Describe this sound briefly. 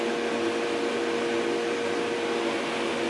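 Standing hooded hair dryer's blower running with a steady hum and hiss.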